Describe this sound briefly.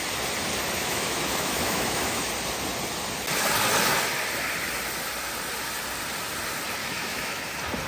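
Small ocean waves breaking on a sandy shore and washing up the sand.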